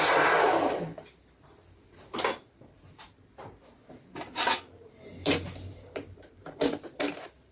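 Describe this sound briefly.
Small benchtop metal lathe starting up with a rising whine.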